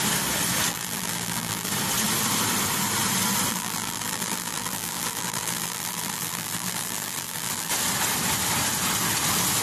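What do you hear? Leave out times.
Tanikaya Megatron HT-88 rice combine harvester's engine running steadily as the tracked machine drives into the paddy.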